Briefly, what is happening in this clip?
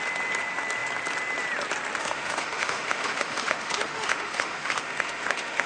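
Large theatre audience applauding, with long high-pitched cheers held over the clapping.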